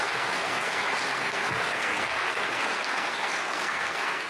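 A room full of people applauding, a steady, even clapping throughout.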